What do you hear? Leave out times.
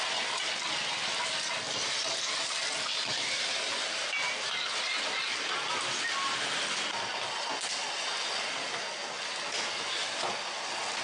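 Eggs sizzling in a hot wok, with a metal spatula scraping and clicking against the wok as the egg is spread into a thin sheet.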